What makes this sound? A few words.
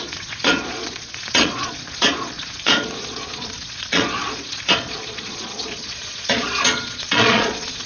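griddle scraping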